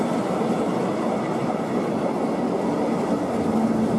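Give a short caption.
Long freight train of tank wagons rolling past on the rails, a steady loud noise of wheels and wagons.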